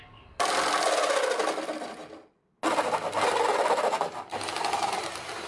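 Electric jigsaw cutting through a molded plastic TV cabinet panel, its blade running fast. It starts suddenly about half a second in, stops briefly around the middle, then cuts again and eases off near the end.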